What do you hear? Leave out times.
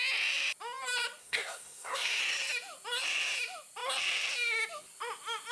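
Newborn baby crying hard.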